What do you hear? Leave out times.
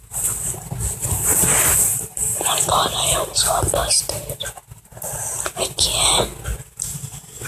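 A person whispering in short bits close to the microphone, with gaps between.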